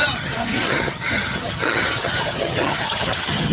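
Low, indistinct men's voices with no clear words, over the rustle of close movement.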